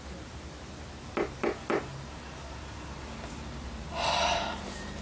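Three sharp clicks about a quarter second apart, about one and a half seconds in, from handling the eyeshadow palette and its packaging. A short breathy gasp follows near the end.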